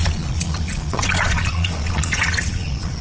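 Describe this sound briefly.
Water splashing and trickling in a plastic tub as hands scoop and pour it over a baby monkey, in short irregular splashes.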